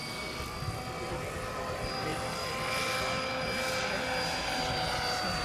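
Electric scale RC Hughes 500 helicopter in flight: a steady whine from its motor and rotors, with several held tones, growing a little louder about halfway through.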